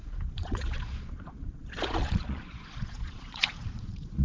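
Irregular splashing and sloshing of shallow sea water, a few separate splashes, over a steady low wind rumble on the microphone.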